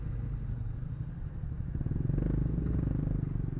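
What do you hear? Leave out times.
Motorcycle engine running through slow traffic, its revs swelling and easing off again and again, over steady road noise.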